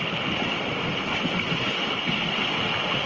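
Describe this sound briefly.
Churning, splashing water of an outdoor pool's rapids channel: a steady rush of turbulent water with splashes close to the microphone, which sits at the water's surface.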